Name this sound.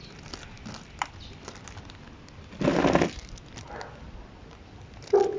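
plastic bag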